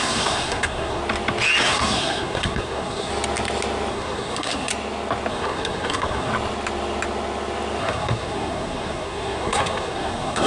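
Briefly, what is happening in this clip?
Vacuum cleaner running with a steady motor whine and a rush of suction as its hose nozzle sucks debris out of a stripped-down vacuum cleaner's plastic body.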